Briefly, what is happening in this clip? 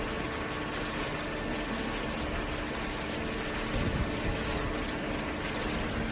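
Horizontal cardboard baler and its feed conveyor running: a steady industrial machine hum and rumble.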